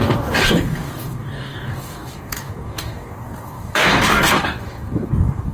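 Doors being handled: knocks and a clatter as the front door is opened, then a loud metallic rattle-bang about three and a half seconds in as the wrought-iron security door is pushed open or swings shut.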